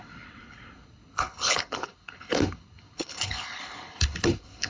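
Crafting supplies being handled on a desk: several sharp taps and clicks, the loudest about halfway through, between soft rustling of paper.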